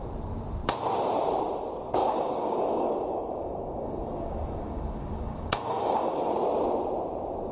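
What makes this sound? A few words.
gunshot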